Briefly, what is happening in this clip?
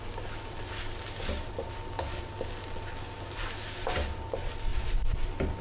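Fried rice sizzling in a hot wok, stirred and tossed with a wooden spatula that scrapes and knocks against the pan.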